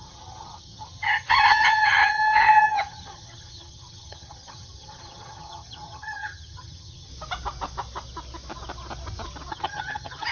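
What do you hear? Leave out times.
Phoenix bantam roosters.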